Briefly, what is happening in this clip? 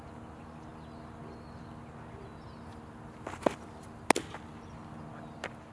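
A pitched curveball smacking into a catcher's leather mitt.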